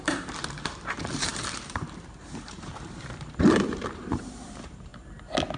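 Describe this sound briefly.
Clear plastic film being cut and peeled off a plastic salad spinner, crinkling and tearing in irregular spurts for most of the time.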